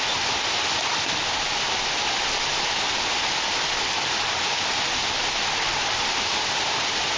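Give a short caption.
Shallow rocky forest stream running, a steady rush of water over stones.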